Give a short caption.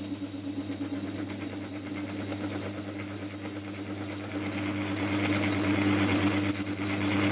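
Metal lathe running while its cutting tool works into the steel casing of a starter solenoid held in the chuck.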